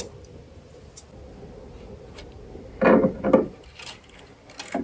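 Soft handling noises of 3D-printed plastic model parts: a sharp click at the very start, then a short rubbing scrape about three seconds in as the small model engine is fitted into the plastic engine bay, with faint ticks between; otherwise near silence.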